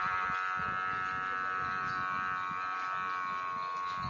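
Sumba kite hummer on a flying tura-tura kite, vibrating in the wind with a steady buzzing drone rich in overtones that fades near the end. Wind rumbles on the microphone underneath.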